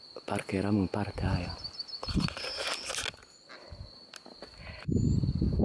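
A man's voice sounds briefly, with a thin, steady high-pitched whine underneath throughout. A few scattered rustles follow, and about four and a half seconds in, a louder rough rustling noise sets in on the microphone.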